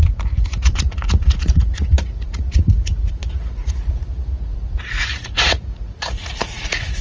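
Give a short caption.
Sheets of a thick paper memo pad being riffled and fanned through by hand.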